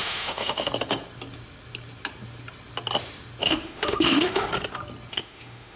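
An aluminium inner-lid pressure cooker being opened after cooling: the metal lid clicks and scrapes against the pot's rim in two short bursts of rapid clicking, the first with a brief hissing rush, the second about three and a half seconds in as the lid comes free.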